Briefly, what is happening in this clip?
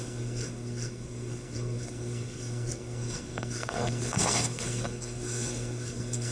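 Handling noise at the camera.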